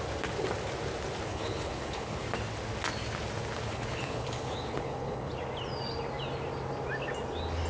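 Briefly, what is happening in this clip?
Outdoor field-edge ambience with small birds chirping.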